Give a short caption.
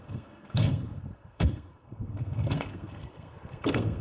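Stunt scooter rolling over skatepark ramps and concrete: a rumble from its small hard wheels, broken by several sharp knocks and clacks as the wheels and deck hit the ramp edges and land.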